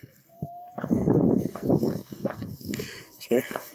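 Loose, gravelly dirt being scraped and brushed aside by hand, a gritty rasp lasting about a second and a half, then a few smaller scuffs. A short spoken "Okay" near the end.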